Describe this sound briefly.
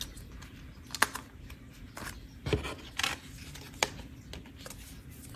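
Soft rustling of clear plastic binder pockets and photocards as cards are slid into the sleeves.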